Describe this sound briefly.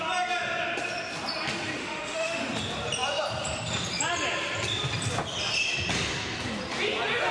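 Indoor handball play: a handball bouncing on the court floor, shoes squeaking as players cut and sprint, and players calling out, all echoing in a large sports hall.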